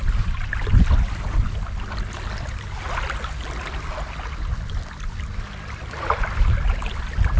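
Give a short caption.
Shallow seawater sloshing and lapping at the shore.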